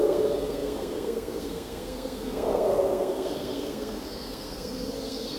place de leglise, nonac, legende de sang
enregistré sur le tournage de legende de sang de Julien Seri